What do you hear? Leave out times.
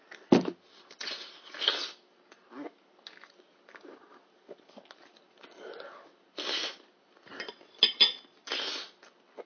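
Close-up chewing and mouth sounds of someone eating ground pork.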